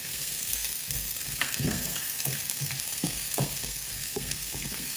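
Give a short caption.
Chopped onion sizzling in hot sunflower oil in a non-stick frying pan, with a wooden spatula scraping and knocking against the pan as it is stirred.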